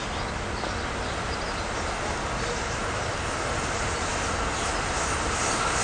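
Amtrak train hauled by an ACS-64 electric locomotive approaching on the rails, a steady rush of wheel and rail noise slowly growing louder.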